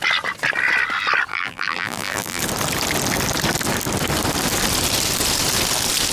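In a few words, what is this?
crabs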